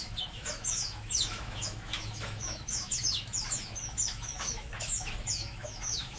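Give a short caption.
Many small aviary birds chirping continuously.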